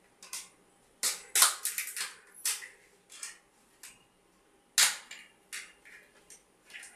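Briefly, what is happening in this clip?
A wrapper crinkling in the hands as a small packet is torn open and unwrapped: a string of short, sharp, irregular crackles with quiet gaps between.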